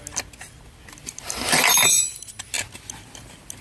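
Hands handling a plastic manual grommet press and its spacer: a few light clicks, then a brief jingling rattle about two seconds in.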